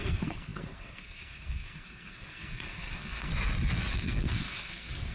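Mountain bike going by on a muddy trail: tyres hissing over the dirt, loudest about three and a half seconds in, with wind rumbling on the microphone.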